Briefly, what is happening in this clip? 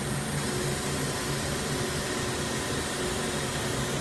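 CNC router with an automatic tool changer.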